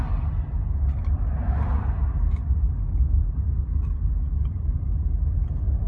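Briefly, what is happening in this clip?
Steady low rumble of a car heard from inside the cabin.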